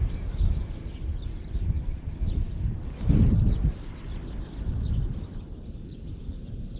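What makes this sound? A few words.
wind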